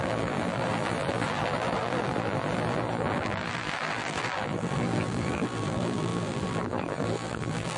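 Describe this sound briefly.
Steady wind rushing over the microphone and road noise from a vehicle travelling at speed.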